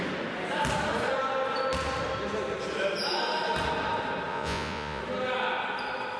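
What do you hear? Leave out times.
Basketball game in a sports hall: the ball bouncing on the court floor with sharp, echoing knocks, sneakers squeaking, and players calling out.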